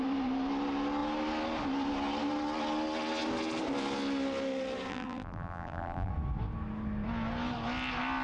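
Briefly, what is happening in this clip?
Rally car engines at full throttle. First a Mitsubishi Lancer Evolution's turbocharged four-cylinder accelerates hard, its pitch climbing and dropping back at several quick gear changes.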